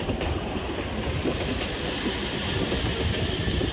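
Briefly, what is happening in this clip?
Appenzeller Bahnen Stadler Tango electric train rolling slowly past at close range as it pulls into the station, wheels clicking over rail joints and points. A motor whine falls in pitch as it slows.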